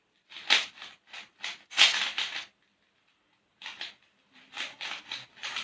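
A 3x3 Rubik's cube being turned by hand, its plastic layers clacking and scraping in quick runs of turns, with a pause of about a second in the middle.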